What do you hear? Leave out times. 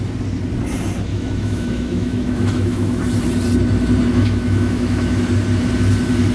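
Hakodate city tram, car 719, running along the line, heard from on board: a steady low rumble of wheels and running gear with a steady motor hum.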